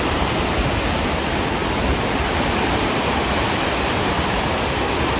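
Steady rush of ocean surf washing against a rocky shore, an even hiss with a low rumble underneath.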